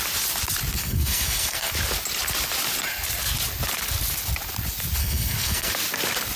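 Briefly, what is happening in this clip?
Gear being handled and packed: rustling of fabric bags and knocks and clicks from a bicycle.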